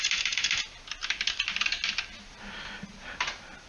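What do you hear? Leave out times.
Computer keyboard typing.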